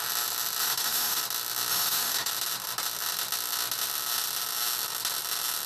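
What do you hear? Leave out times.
A steady hum.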